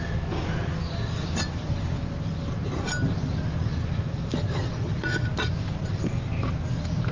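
Cleaver cutting squid on a wooden chopping block: several sharp, irregular knocks and taps of the blade against the wood.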